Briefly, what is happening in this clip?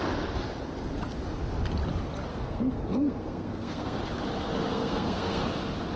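Small surf waves washing onto a sandy beach, with wind buffeting the microphone.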